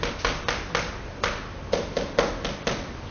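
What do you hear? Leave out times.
Chalk tapping on a chalkboard as equations are written.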